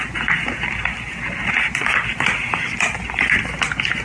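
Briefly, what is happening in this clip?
Origami paper being bent and folded by hand, giving irregular crisp crackles and crinkles.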